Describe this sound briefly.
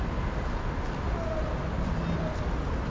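Steady city-avenue traffic noise: a low, even rumble of cars and buses passing.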